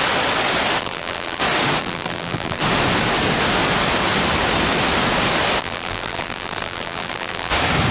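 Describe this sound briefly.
Heavy rain pattering steadily on a river's surface, an even hiss.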